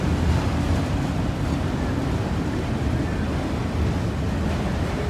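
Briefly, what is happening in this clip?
Freight train of enclosed autorack cars rolling past at a crossing.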